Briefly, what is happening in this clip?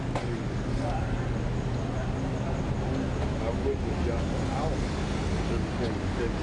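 City street traffic noise with a steady low engine hum from a nearby vehicle, and faint voices in the background.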